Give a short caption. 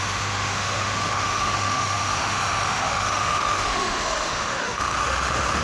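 Swaraj 735 tractor's three-cylinder diesel engine running steadily as it pulls a puddling leveler through a flooded paddy.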